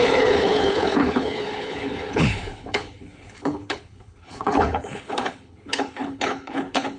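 Abrasive chop saw spinning down after a cut through a metal tarp spool, its whine falling in pitch and fading over the first two seconds. Then a series of light metallic clanks and knocks.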